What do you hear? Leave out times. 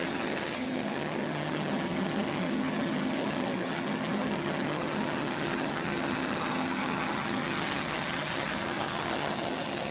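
Pro Stock pulling tractor's turbocharged diesel engine under full load, pulling the sled.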